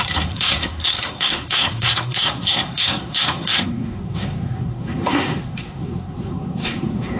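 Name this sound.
ratchet wrench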